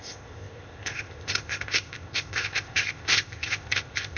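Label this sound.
salt container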